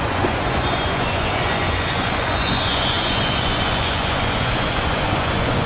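Shimmering chimes: a cascade of many small high bell-like tones that spills downward in pitch over a few seconds, then fades, over a soft steady hiss.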